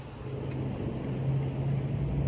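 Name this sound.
outboard motor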